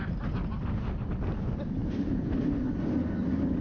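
Wind rushing over the microphone of a rider on a moving Bolliger & Mabillard dive coaster, with the low, steady rumble of the train running along the steel track.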